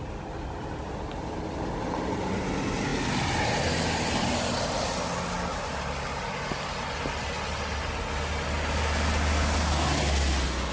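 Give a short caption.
Car and truck driving past on a wet road, their tyres hissing on the wet tarmac under a low engine rumble.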